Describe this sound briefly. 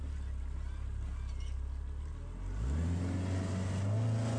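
A 2020 Mercury 115 four-stroke outboard running at low speed.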